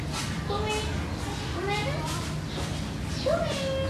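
Young cats meowing: a run of short, high calls that slide up and down in pitch, the loudest a rising-then-falling meow about three and a half seconds in.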